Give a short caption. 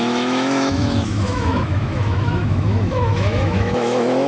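500-horsepower turbocharged BMW M3 E36 drift car revving hard up and down over and over through a drift.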